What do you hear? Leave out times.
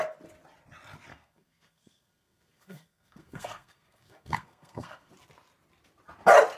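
A Staffordshire bull terrier barking at soap bubbles.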